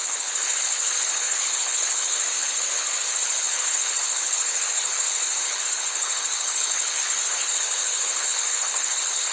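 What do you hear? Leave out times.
A chorus of insects trilling steadily at a high pitch.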